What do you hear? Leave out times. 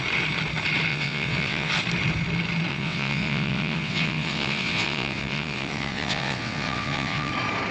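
Welding on a motorcycle's exhaust mounting: a steady hissing noise.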